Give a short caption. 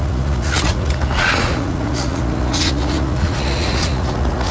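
Paper booklet pages being handled.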